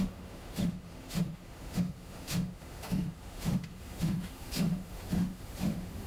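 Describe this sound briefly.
DB class 01 steam locomotive 01 150 pulling away.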